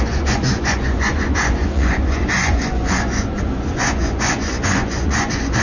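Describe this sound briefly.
Pomeranian gnawing and mouthing a ball held in a hand: rapid, irregular wet mouth clicks and smacks, with panting breaths.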